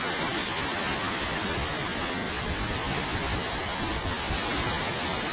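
Waterfall's steady roar of heavily falling water, with wind gusting on the microphone and shaking the low end.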